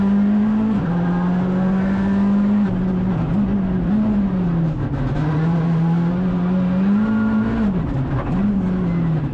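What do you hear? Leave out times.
Škoda Fabia Rally2 evo's 1.6-litre turbocharged four-cylinder engine heard from inside the cabin, its pitch rising and falling again and again as the car accelerates, lifts and shifts gears on a rally stage.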